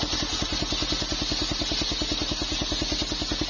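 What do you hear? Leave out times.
The engine of a belt-driven mobile circular sawmill running steadily under load, with the circular blade sawing old coconut wood into beams.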